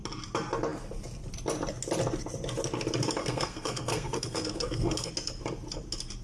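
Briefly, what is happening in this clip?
Screwdriver working the Phillips screws out of an aluminium lamp housing: a run of quick small metal clicks and scrapes.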